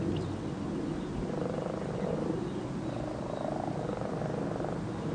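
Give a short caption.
Breeding chorus of many European common frogs (Rana temporaria): males croaking continuously, their low calls overlapping with no pause.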